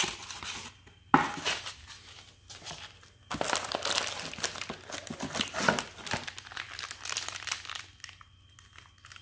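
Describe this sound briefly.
Clear plastic wrapping crinkling and rustling as a hand unpacks a scooter cylinder kit from a cardboard box, in irregular spells with pauses.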